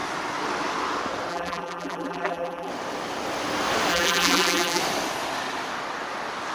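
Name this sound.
traffic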